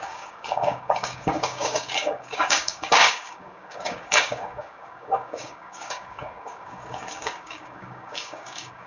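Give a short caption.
Scissors snipping and plastic packaging wrap crinkling as a wrapped box is cut open: an irregular run of sharp clicks and rustles.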